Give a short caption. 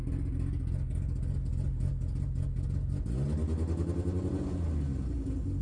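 Modified Honda four-cylinder engines idling with VTEC locked on, in successive clips.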